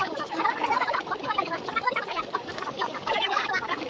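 Chatter of bus passengers' voices sped up fourfold, turned into rapid, high-pitched squeaky babble.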